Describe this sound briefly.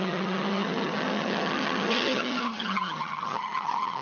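Toyota Starlet hatchback's engine revving hard, its pitch climbing and dropping again and again as the car is flung between cones, with several short bursts of tyre squeal in the turns.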